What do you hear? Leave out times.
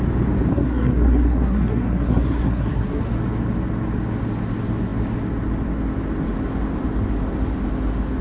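Car engine running and tyre noise heard from inside the cabin while driving: a steady low hum with a drone of road noise.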